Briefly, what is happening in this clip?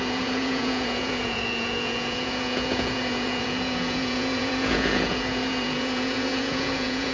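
Hand-held electric mixer beating butter and icing sugar for cream cheese frosting.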